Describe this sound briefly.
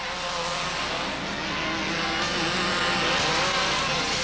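A vehicle rushes past on a dirt road.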